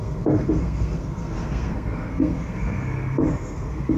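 Marker pen writing on a whiteboard: faint scratching of the felt tip, with several short sharp taps as strokes start and end.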